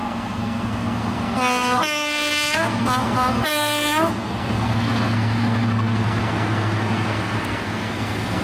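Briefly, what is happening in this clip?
Class 55 Deltic diesel locomotive sounding its horn in two blasts.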